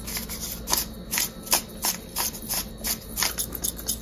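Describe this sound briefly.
Hand-twisted spice grinder grinding seasoning over a plate.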